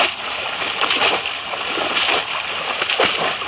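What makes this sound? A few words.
water splash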